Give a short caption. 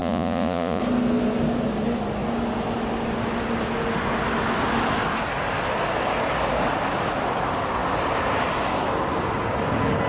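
Jet engines of a Boeing 787-9 (Rolls-Royce Trent 1000 turbofans) climbing out after takeoff: a steady, loud roar.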